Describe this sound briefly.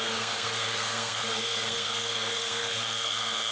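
Electric random orbital sander running steadily against a steel fire plate, grinding the surface: a constant motor hum with a high whine.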